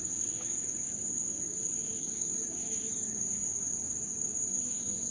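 Steady high-pitched drone of forest insects, running unbroken, over a low rumbling background hiss; no distinct bird call stands out.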